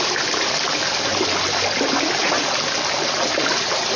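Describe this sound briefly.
Steady trickling, running water of a koi pond, with small scattered splashes and clicks from a husky lapping water at the surface.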